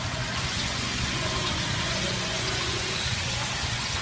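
Chicken pieces deep-frying in a stainless steel fryer tank, the oil bubbling and sizzling steadily, over a low steady rumble.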